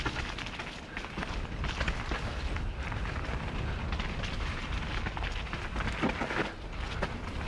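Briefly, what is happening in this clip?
Mountain bike descending a rough, wet dirt singletrack: tyres crunching over dirt and roots while the bike rattles and knocks, with a heavy rumble of wind on the helmet-camera microphone.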